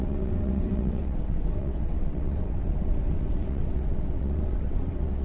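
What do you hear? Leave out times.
The cabin of a MAZ-103T trolleybus under way.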